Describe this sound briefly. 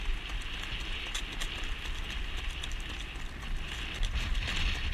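Hooves of a harness horse trotting on a paved road, a quick run of clip-clops heard from the jog cart behind it, over a steady low rumble of wind on the camera.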